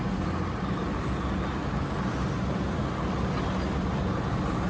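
Steady low background rumble of a restaurant dining room, with no voices and no distinct events.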